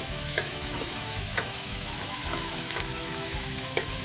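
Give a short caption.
Sliced ginger and chopped garlic sizzling in hot oil in a stainless steel pan as they are sautéed, stirred with a wooden spatula that knocks against the pan now and then.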